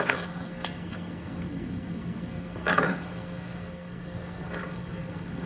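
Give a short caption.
A few short clinks and rattles.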